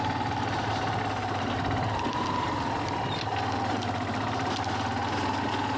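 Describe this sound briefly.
Motorcycle engine running as the bike is ridden slowly over a rough dirt track, its note rising and falling gently with the throttle.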